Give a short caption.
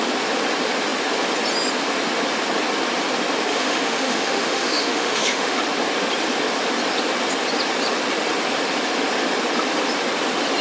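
Steady, even rushing of running water.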